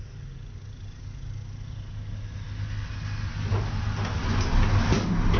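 A vehicle's engine running with a steady low hum. About three and a half seconds in, a rushing noise swells up and grows much louder, with a few sharp clicks.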